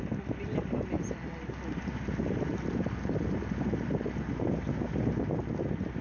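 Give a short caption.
Wind buffeting the microphone in rapid irregular gusts, over a steady low rumble from the moving vehicle it is recorded from.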